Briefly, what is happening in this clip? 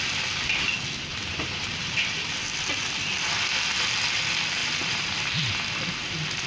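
Tofu and vegetables sizzling steadily in hot oil in a wok, with a few short clicks as the metal spatula knocks and scrapes against the pan.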